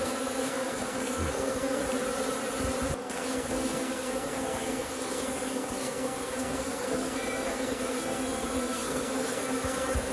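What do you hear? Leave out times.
Honeybees buzzing around an open hive as a frame of bees is shaken off, a steady hum.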